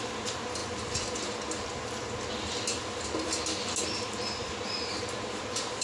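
Soaked rice being tipped by hand from a steel bowl into a pot of boiling water: a steady bubbling hiss with light, scattered ticks and scrapes as the grains slide out and drop in.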